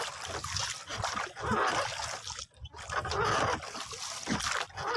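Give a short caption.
Sea water splashing and sloshing irregularly against the hull of a small wooden fishing boat as a longline is set. A small splash rises where a baited hook drops into the water.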